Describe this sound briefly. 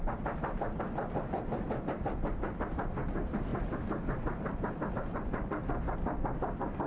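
China Railways JS class 2-8-2 steam locomotive working under steam with a train of mine wagons, its exhaust beats coming in a fast, steady rhythm.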